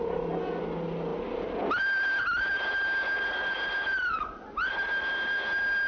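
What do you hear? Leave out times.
Steam tram locomotive's whistle blown in repeated long blasts.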